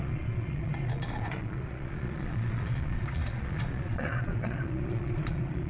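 Small metal nuts and bolts clinking in the hands as they are fitted to a small engine's cylinder head: a few scattered light clicks, over a steady low hum.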